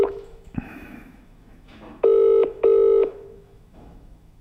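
Telephone ringback tone, the British double "brr-brr" ring, heard from the caller's end while the call rings unanswered. The tail of one double ring comes right at the start, and a full double ring comes about two seconds in.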